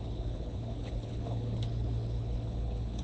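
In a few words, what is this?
background hum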